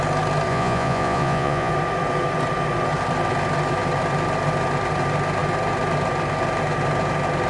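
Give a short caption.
Vintage General Electric HD-21 bonnet hair dryer running, its fan motor blowing air into the inflated plastic bonnet with a steady hum and a high whine.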